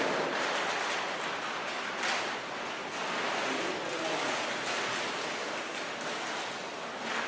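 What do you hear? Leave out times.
Papers rustling and cardboard document boxes being handled on a table, with repeated thuds and knocks as things are set down and moved.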